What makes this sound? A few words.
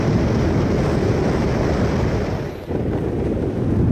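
wind noise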